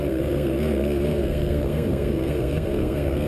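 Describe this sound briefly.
Honda TRX450R sport quad's single-cylinder four-stroke engine running under throttle, its pitch rising and falling as the rider speeds up and eases off.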